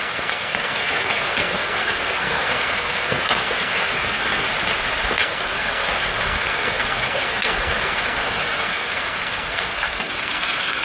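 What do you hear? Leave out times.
Small waterfall splashing steadily into a shallow pool.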